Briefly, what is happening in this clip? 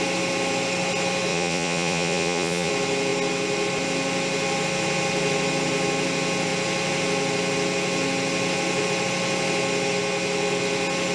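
Metal lathe running steadily, its motor and gear train giving a constant multi-tone hum and whine, while a light facing cut is taken on a small metal tube.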